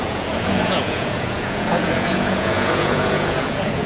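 Busy city street ambience: passersby talking close by over a steady hum of road traffic.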